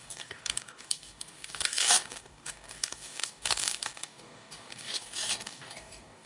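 Torn-open Match Attax trading-card pack wrapper crinkling as it is handled and the cards are slid out, in several short bursts about two, three and a half, and five and a half seconds in.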